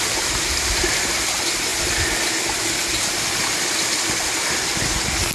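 Hot spring water trickling and flowing steadily over rocks, with one sharp click near the end.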